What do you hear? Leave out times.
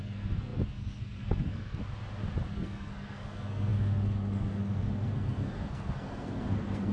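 Outdoor street ambience.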